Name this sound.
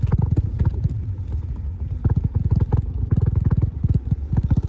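bicycle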